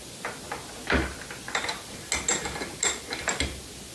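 A dozen or so small, irregular clicks and taps as the locking pin is slid through the anti-rebound bar mount of a Clek Foonf car seat and its cotter pin is clipped in to lock it.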